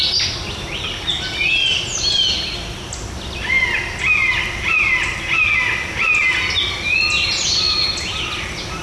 Soundscapes > Nature
Hot summer woods hawk Deer snort Little Grassy RTR Trail July 2 2025
A busy recording made in heavy woods of the Crab Orchard National Wildlife Refuge in southern Illinois, on Wednesday July 2 2025. Like most deciduous forests in the northern hemisphere, summer is when the majority of birds are the warblers and other migrants that live in central America and the Caribbean in winter. During summer, these birds invade these full-of-food forests to gorge on insects and raise a family. For those of you interested in the names of some of the birds that you hear on this audio clip, they are, in no particular order: Indigo Bunting, Eastern Towhee, Red-Shouldered Hawk, Red-Eyed Vireo, Blue Jay, Acadian Flycatcher, and a Hooded Warbler. Also noteworthy in this recording occurs at 40 seconds in, 44 seconds in and again at 52 seconds in. These are the times a male Deer expresses his unhappiness at my being there.! Startled me as I stood there surrounded by thick forests. But, after all, I was in his living room. Recorded with Sound Devices 702 audio recorder.
Birds, Forest, Nature, naturesound, Summer